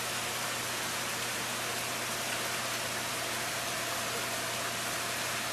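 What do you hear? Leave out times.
Steady background hiss with a low, even hum and a faint thin tone above it, unchanged throughout.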